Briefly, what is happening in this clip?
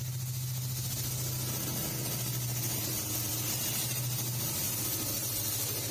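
Diesel-electric CC202 locomotives running as they haul a coal train, a steady low drone that grows louder as the train approaches.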